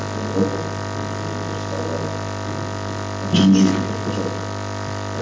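Steady electrical mains hum, with a few short bursts of a man's voice into a handheld microphone, the loudest a little past halfway.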